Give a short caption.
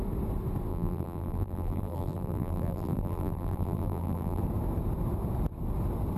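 Lamborghini Gallardo's V10 engine under hard acceleration on a race track, heard from inside the cabin.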